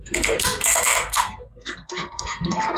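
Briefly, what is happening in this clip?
Computer keyboard and mouse in use: bursts of clicking and rubbing, several times with short pauses in between.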